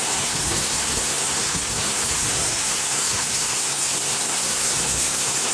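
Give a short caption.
Heavy thunderstorm downpour: a loud, steady, even hiss of rain, with water streaming down the window glass.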